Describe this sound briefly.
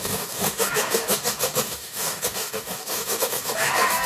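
A rubber balloon rubbed rapidly back and forth on a person's hair.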